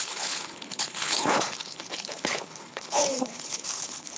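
Crinkling and crackling of clear plastic snack packaging handled by a toddler's hands as she digs for crackers, with a few sharp clicks. A short voice sound breaks in about three seconds in.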